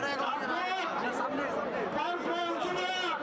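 Dense crowd of men talking and calling out over one another close around, a steady hubbub of overlapping voices.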